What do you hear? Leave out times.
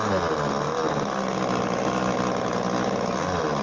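The engine of an RC Sbach aerobatic model airplane running on the ground, its propeller spinning.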